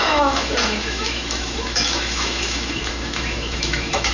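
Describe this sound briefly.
Kitchen utensils clinking and scraping against a frying pan of eggs over faint sizzling.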